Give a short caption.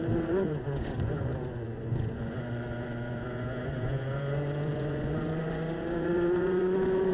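Racing kart's two-stroke engine heard onboard at race pace. It runs high and steady.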